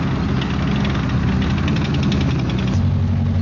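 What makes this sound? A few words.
tank engine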